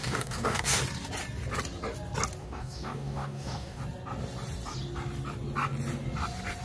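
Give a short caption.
Belgian Malinois panting hard and fast, worn out after exercise.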